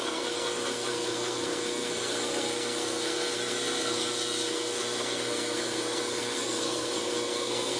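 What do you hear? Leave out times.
KMG belt grinder running with its electric motor giving a steady hum, while a CPM 3V steel cleaver blade is held against the moving belt and ground.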